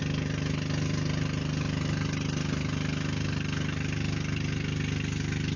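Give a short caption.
Engine of a motorized outrigger boat running at a steady, even speed, with a rush of water along the hull and outrigger float.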